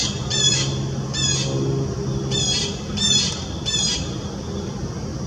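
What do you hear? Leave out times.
A bird calling: about seventeen short, high calls, coming singly and in quick runs of two to five, over a low steady background hum.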